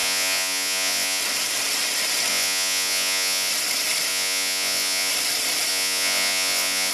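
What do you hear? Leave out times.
Model 198 hammer mill, driven by a 4 hp 220 V single-phase electric motor, running steadily and loudly while grinding shotgun shell plastic through a 10 mm screen.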